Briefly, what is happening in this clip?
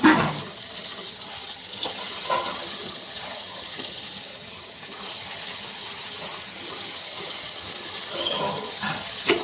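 Dosa sizzling on a hot griddle as tomato thokku is spooned onto it and spread with a steel spoon, with a few sharp clinks and scrapes of the spoon.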